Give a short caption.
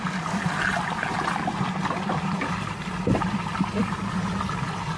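Water swirling and gurgling down a whirlpool, over a steady low hum, with a few louder splashes.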